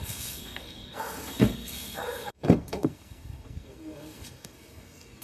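Car doors and people climbing into a car: a few dull thumps and knocks, the loudest a sharp knock about three seconds in.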